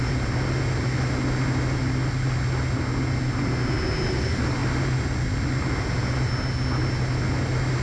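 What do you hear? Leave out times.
RC FT Spitfire foamboard plane in flight, heard from a camera inside the fuselage: the electric motor and propeller run steadily, with a strong low drone and a thin high whine that drifts a little in pitch as the throttle changes, over constant rushing airflow.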